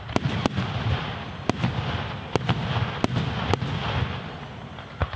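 Aerial firework shells bursting in quick succession: about a dozen sharp bangs, some in close pairs, over a continuous crackling rush and low rumble. They thin out near the end, with a last pair of bangs.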